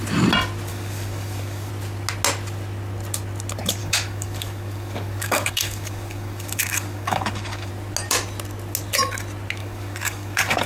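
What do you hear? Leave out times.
Kitchen knife on a wooden cutting board: scattered single knocks and clinks of knife and food on the board.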